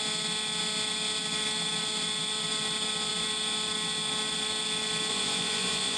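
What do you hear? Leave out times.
Homemade turbocharger-based gas turbine running steadily under test, driving a nylon reduction gear, giving a loud whine of several steady tones over a rushing hiss.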